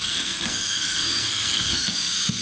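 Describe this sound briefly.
Small electric motors of a Lego car whining through their gears as they drive the wheels, in four separate runs.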